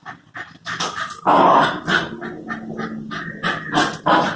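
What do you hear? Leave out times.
An Airedale terrier and a Lakeland terrier play-fighting, barking and growling in quick, irregular short bursts.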